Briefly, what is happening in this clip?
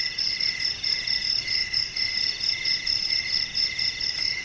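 Night chorus of crickets and other insects: several overlapping pulsing trills at different pitches, running steadily.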